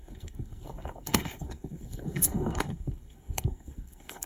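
Hands opening a cardboard children's board book and flipping its stiff pages: a few faint taps and rustles.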